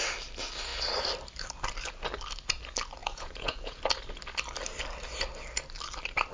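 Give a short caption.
Close-miked crunchy bites and chewing of a breaded, deep-fried chicken cutlet, a dense run of crisp crackles with a few louder crunches along the way.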